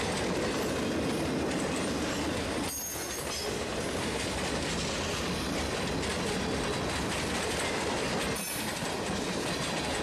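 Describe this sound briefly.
Freight train's tank cars and boxcars rolling past close by: a steady rumble and clatter of steel wheels on the rails.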